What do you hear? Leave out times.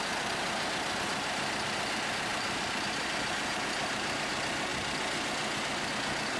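John Deere 5125ML tractor's diesel engine idling steadily.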